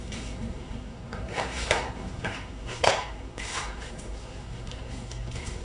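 Small pink-handled scissors snipping through a painted paper plate: a run of short, separate snips, the loudest about one and a half and two and a half seconds in.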